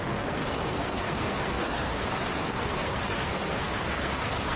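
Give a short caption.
Small creek rushing steadily over a shallow rocky bed, an even wash of flowing water.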